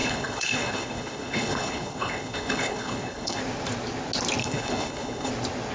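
A plastic spoon stirring and scooping beef stew in the stainless steel inner pot of an Instant Pot, with liquid sloshing and dripping from the spoon. A few sharp clicks of the spoon against the pot stand out: the loudest comes near the start and a small cluster comes about halfway.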